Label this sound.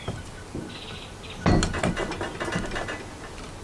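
hand drill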